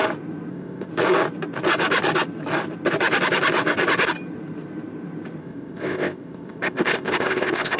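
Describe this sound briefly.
Steel ball peen hammer head scraping and rubbing against a wooden handle as it is worked down onto it, in a run of short scrapes with sharp knocks between them.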